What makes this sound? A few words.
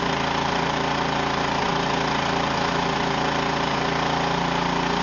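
small engine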